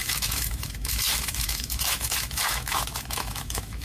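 Metallic foil wrapper of a Panini Revolution basketball card pack being torn open and crinkled: a run of irregular rustles with a few louder crackles.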